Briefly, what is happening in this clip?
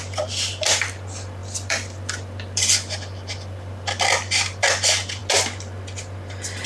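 Scissors snipping through decorative paper in runs of short cuts with pauses between, trimming the excess paper from the corners of a paper-covered cardboard frame.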